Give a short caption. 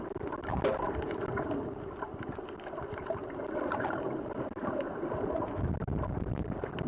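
Waves breaking overhead, heard from underwater.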